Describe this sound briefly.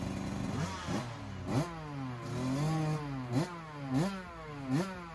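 65cc two-stroke motocross bike engine at race speed.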